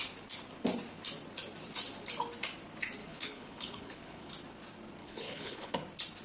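Close-miked wet eating sounds: lips smacking and mouth clicking while chewing curry-soaked rice and chicken eaten by hand, along with fingers squishing the rice. An irregular run of quick clicks and smacks, busiest near the start and again near the end.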